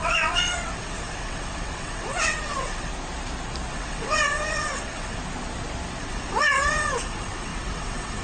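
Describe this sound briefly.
A domestic cat meowing again and again.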